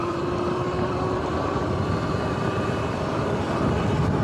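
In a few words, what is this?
electric dirt bike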